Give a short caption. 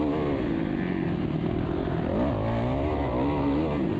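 Motocross bike engine revving hard and falling back over and over as the rider opens the throttle on the straights and shuts off for turns and jumps, heard close up from an onboard action camera.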